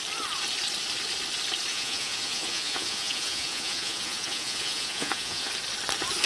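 Chopped onions, tomatoes and green leaves sizzling steadily in an aluminium pot, with small crackles and a sharp knock of the metal ladle against the pot near the end.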